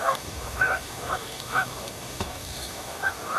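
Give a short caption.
Many geese honking.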